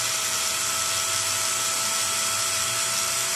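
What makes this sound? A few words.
power tool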